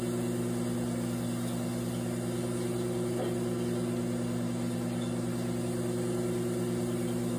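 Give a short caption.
Microwave oven running while it heats a whole apple.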